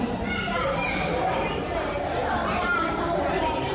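Indistinct chatter of visitors, with children's voices among it.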